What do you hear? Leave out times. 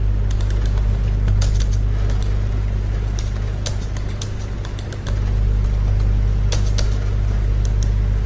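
Computer keyboard keys clicking irregularly as commands are typed, over a steady low hum.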